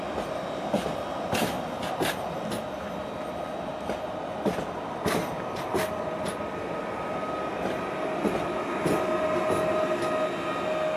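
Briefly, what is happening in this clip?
PESA Elf EN76 electric multiple unit rolling slowly past with a steady whine from its electric drive.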